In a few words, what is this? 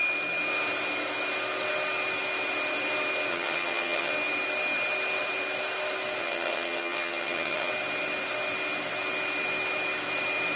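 CNC router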